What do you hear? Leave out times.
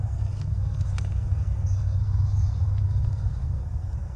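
Outdoor ambience beside a wood campfire: scattered small crackles and clicks over a steady low rumble.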